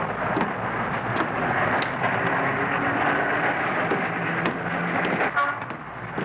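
Steady heavy rain noise with low rumbling, like a thunderstorm, with scattered sharp clicks.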